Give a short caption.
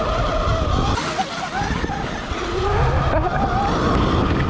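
Sur-Ron electric dirt bike being ridden off-road: its motor whine rises and falls with the throttle, over a steady rumble.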